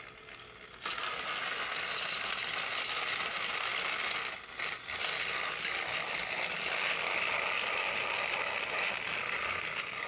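Battery-powered Trackmaster toy train engine switched on about a second in, its small motor and plastic gears then running with a steady whirring rattle as it pulls a train of wagons along plastic track.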